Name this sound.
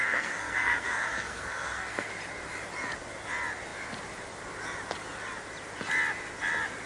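crow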